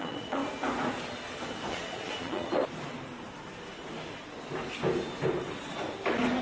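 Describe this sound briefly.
Cleaning noises.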